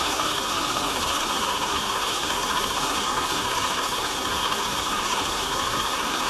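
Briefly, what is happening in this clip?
9.5mm cine projector running, a steady motor whirr with the fast, even chatter of the film transport.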